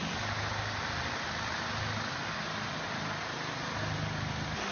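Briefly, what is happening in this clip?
Steady hiss of high-pressure water jetting from a Mosmatic Hurricane PRO Z wheel and chassis washer onto heavy vehicle tyres and underbody, with a low engine hum underneath.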